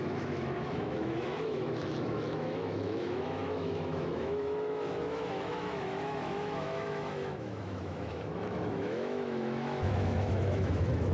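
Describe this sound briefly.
Dirt-track modified race cars' V8 engines running flat out as they lap the track, several engines rising and falling in pitch as they accelerate and lift.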